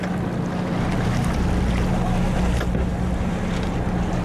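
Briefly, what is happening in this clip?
A boat's engine running steadily at idle, with wind on the microphone and choppy water.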